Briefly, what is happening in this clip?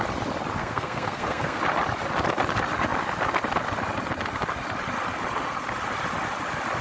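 Steady wind rush and road noise on a moving motorcycle, with the motorcycle's engine and passing traffic underneath.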